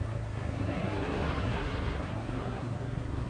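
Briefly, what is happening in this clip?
Bajaj Pulsar N160's single-cylinder engine running steadily, a constant low hum under a haze of wind and road noise.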